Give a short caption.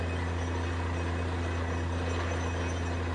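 Truck-mounted borewell drilling rig running steadily while drilling: a loud, unchanging machine noise with a strong low hum.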